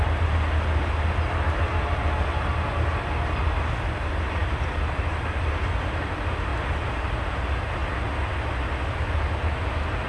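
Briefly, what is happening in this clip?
Long intermodal freight train of highway trailers rolling past at a distance, a steady rumble of wheels on rail.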